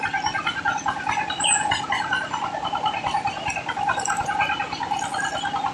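Continuous chirping and trilling of wildlife: a steady, rapidly pulsing trill at one pitch under many short, higher chirps.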